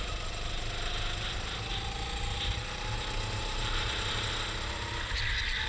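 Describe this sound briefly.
Racing kart engine running at speed on a lap.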